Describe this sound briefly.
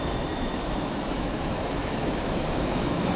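London Underground District line train running through a subway station platform, its motor whine rising steadily in pitch as it picks up speed, with wheel squeal in the later part.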